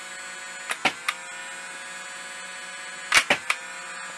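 Electric two-flywheel foam-dart revolver, its small 3.7-volt flywheel motors spinning with a steady whine while darts are fired. Sharp pops come in quick groups of two or three, about one seconds in and again around three and a half seconds, with the motor pitch dipping briefly after the first shots.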